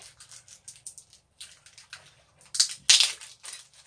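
A small plastic miniature table being handled in the fingers: faint ticks and clicks, then a brief, loud scratchy rustle about three seconds in.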